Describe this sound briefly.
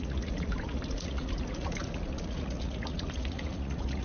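Water dripping from an overhanging limestone rock face into a river: many drops pattering and trickling onto the water surface.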